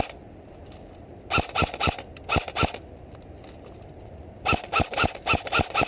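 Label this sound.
airsoft gun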